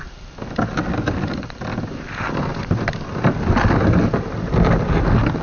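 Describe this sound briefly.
Irregular crunching and scuffing on a gravelly, shell-strewn bank as a person moves about beside a plastic kayak.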